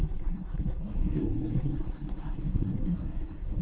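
Gornergrat Railway electric rack train running, a low uneven rumble heard from inside the carriage.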